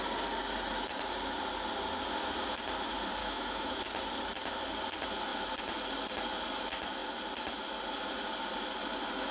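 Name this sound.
TIG welder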